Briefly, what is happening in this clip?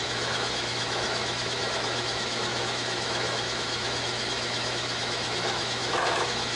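Milling machine running steadily with its disc cutter spinning in the spindle, taking a cut into a metal shaft.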